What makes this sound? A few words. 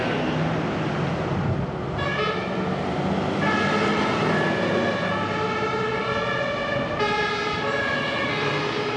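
siren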